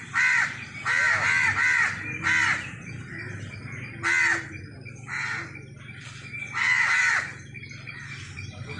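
Crows cawing repeatedly: about ten short, harsh caws in irregular groups, with a pause of over a second midway.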